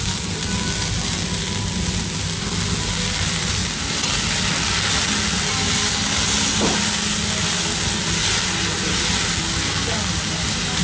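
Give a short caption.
Enoki and shimeji mushrooms sizzling steadily on a hot flat iron griddle.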